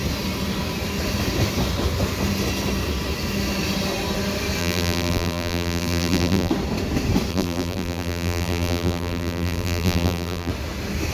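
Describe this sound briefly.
Freight cars of a fast freight train rolling past close by: a steady loud rumble of steel wheels on rail, with rattling and scattered sharper clacks.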